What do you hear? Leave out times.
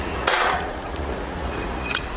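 Metal knocking and clinking as a roasted turkey hanging on a steel hook is set down into a stainless steel tray and the hook is worked loose.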